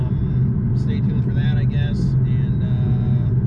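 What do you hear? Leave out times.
Steady road and engine drone inside the cabin of a 2017 Honda Civic EX-T, its 1.5-litre turbo four cruising at highway speed, with voices heard on and off over it.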